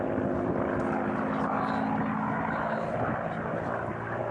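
V12 piston engine of a Second World War fighter in flight, a steady propeller drone that is loudest about two seconds in, its note settling lower near the end.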